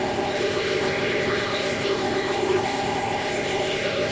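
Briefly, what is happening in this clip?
CNC router spindle running steadily with a 2 mm ball-nose bit taking a slow finishing pass in a wooden board, together with a vacuum hose sucking up the chips. Steady hum with a few held tones.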